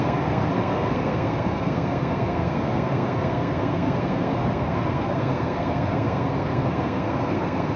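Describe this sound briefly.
Strong blizzard wind buffeting the microphone, a loud, steady rushing noise.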